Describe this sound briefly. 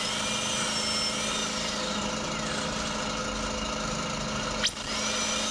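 High-speed dental drill (air-turbine handpiece) whining, its pitch dipping again and again as the bur cuts into the impacted wisdom tooth and surrounding bone.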